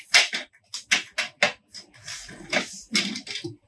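Sheet-metal rear cover of an HP LaserJet 1005 printer being unclipped and pulled off the plastic frame: a quick run of sharp clicks and knocks, then scraping and rattling of metal against plastic for a second or so near the end.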